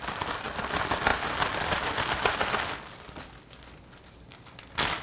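A Ziploc plastic bag holding a chicken drumstick and seasoned flour is shaken hard for about three seconds, giving a dense crinkling rustle. It then turns quieter, with a couple of short sharp crinkles as the bag is handled and opened near the end.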